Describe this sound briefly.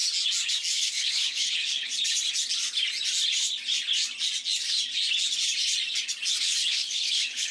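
Many budgerigars warbling and chattering together, a dense, unbroken stream of fast high chirps.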